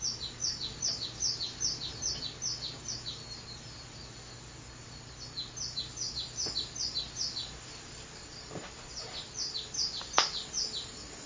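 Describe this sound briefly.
Birdsong from a nature video playing on a television.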